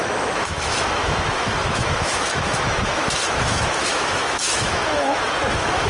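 Outdoor background noise with a low rumble on the microphone, and one sharp thump a little over four seconds in.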